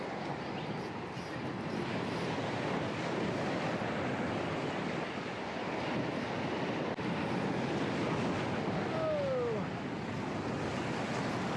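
Surf breaking and washing over shoreline rocks, a steady loud rush of water. A short falling tone sounds briefly about eight and a half seconds in.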